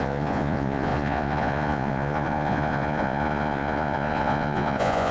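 Steady engine drone over wind and rushing water from a pontoon boat under way on the river. About four and a half seconds in it cuts abruptly to a steady helicopter engine and rotor drone.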